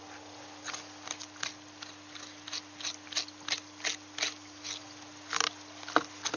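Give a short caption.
A steady high chirring of insects in the grass, with irregular short clicks and scrapes of a knife cutting crucian carp on a burlap-covered wooden plank.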